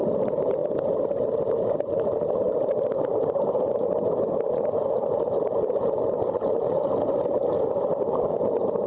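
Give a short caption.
Steady, muffled rush of air bubbling out of a surface-supplied Sea Trek diving helmet, heard underwater.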